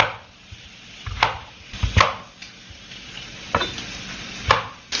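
Kitchen knife slicing a large white button mushroom on a plastic cutting board: five sharp knocks of the blade meeting the board, roughly a second apart. Just before the end, bacon starts sizzling in a frying pan.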